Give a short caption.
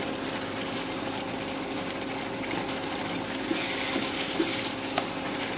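Tomato-based chicken gravy simmering in a nonstick pan while a spatula stirs it.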